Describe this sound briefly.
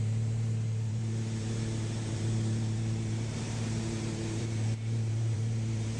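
Small aircraft's engine droning steadily, heard from inside the cockpit.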